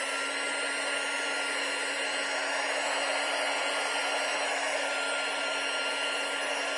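Handheld hot air heat gun running, its fan spinning up with a short rising whine at the start and then blowing steadily with an even hum and airy rush while it shrinks heat-shrink tubing over heated-bed wiring.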